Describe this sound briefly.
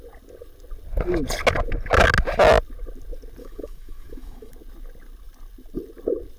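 Underwater water noise picked up by a submerged camera: muffled rushing and gurgling. There are a few sharp knocks.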